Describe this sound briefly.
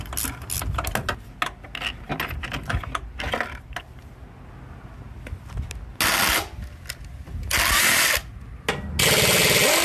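Impact wrench running in short bursts on the 18 mm and 15 mm motor-mount bolts, its motor whine rising and falling with each trigger pull.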